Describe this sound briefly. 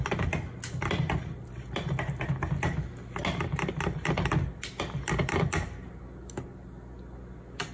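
Plastic chopsticks whisking crepe batter in a glass bowl, with rapid, irregular clicking and tapping as they beat against the glass.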